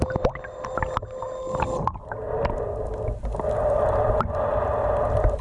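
Electric underwater sea scooter's motor whining steadily underwater, with crackling clicks, then cutting off about two seconds in. After that there is muffled underwater water noise that swells and fades.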